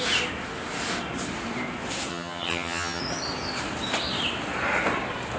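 Birds chirping in the background, short falling chirps repeated every second or two over a faint steady hiss.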